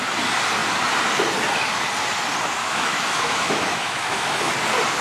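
Several electric 1/10 4wd RC buggies with 13.5-turn brushless motors racing on an indoor dirt track, heard as a steady hissing whir of motors, drivetrains and tyres.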